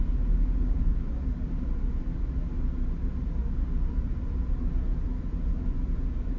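Inside a Taiwan Railways DRC1000-series diesel railcar rolling slowly at about 8 km/h: a steady low rumble of the diesel engine and running gear.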